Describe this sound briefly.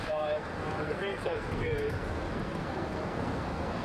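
Busy city waterfront street ambience: road traffic going by with people talking around.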